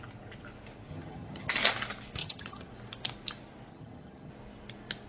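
A plastic instant-noodle packet being picked up and handled: a short crinkling rustle about a second in, then a few light crackles and clicks.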